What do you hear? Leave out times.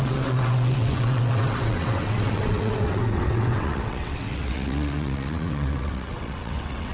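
Street traffic: car engines running and passing.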